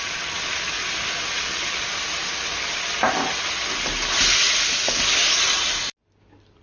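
Boneless chicken pieces sizzling steadily as they fry in a spiced yogurt sauce in a wok. There is a single knock about three seconds in. From about four seconds in, a wooden spatula stirs the chicken and the sizzle grows louder, then it cuts off abruptly near the end.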